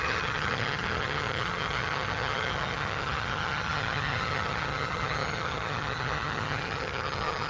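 Train running close by: a steady low rumble with a hiss over it, holding at an even level.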